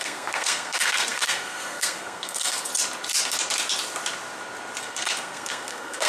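Clear plastic packaging crinkling and clicking in the hands as a hard drive is unwrapped, in irregular sharp crackles, some in quick runs.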